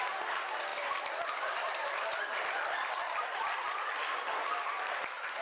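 Audience applauding steadily, many hands clapping, with voices mixed in over the clapping.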